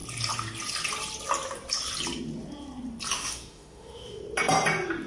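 Water poured from a small steel cup onto chopped yam pieces in a non-stick pot, splashing in several separate pours, the loudest near the end.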